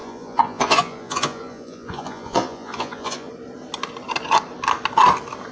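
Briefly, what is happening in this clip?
Irregular clicks, taps and scrapes of a serrated knife levered in the pull ring of a metal soup-can lid, metal knocking on metal, over a faint steady hum.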